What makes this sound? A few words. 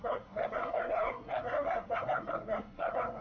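dogs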